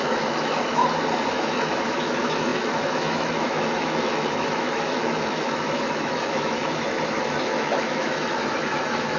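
Bathtub faucet running steadily into the tub, a constant rushing hiss with a faint steady hum under it.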